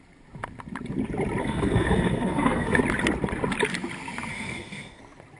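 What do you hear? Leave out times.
Scuba diver breathing through a regulator underwater: four long bursts of exhaled bubbles rumbling past the camera, with quieter stretches of inhaling between.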